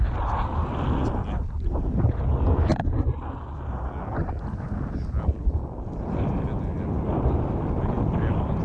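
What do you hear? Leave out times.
Wind buffeting an action camera's microphone high on an open tower.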